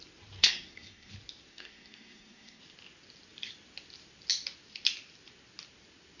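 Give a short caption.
Plastic caps of whiteboard markers being pulled off and snapped back on: a few sharp clicks.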